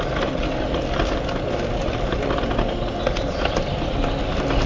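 Brompton folding bike rolling along a gravel path: steady crunch of the tyres on gravel and rattling of the bike, with many small clicks throughout.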